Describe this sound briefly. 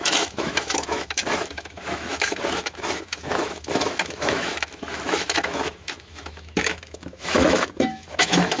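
Hand tool chipping and scraping at rock and earth in a narrow dug-out tunnel: irregular knocks and scrapes.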